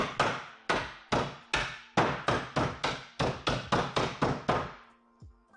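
Wooden mallet pounding ice wrapped in a Lewis bag, crushing it finely: a run of loud, even blows, about three a second, that stops about four and a half seconds in.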